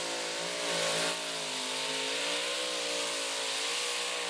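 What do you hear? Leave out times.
A multi-engine modified pulling tractor running at full power under load, its engine note wavering up and down.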